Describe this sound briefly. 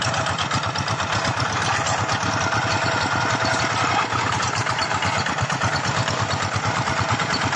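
Engines of two walking (two-wheel hand) tractors, single-cylinder diesels, running steadily as the tractors pull ploughs through dry soil, with a fast even chugging.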